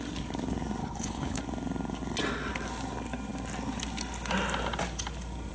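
A cat purring steadily, with a few soft knocks and rustles about two and a half and five seconds in.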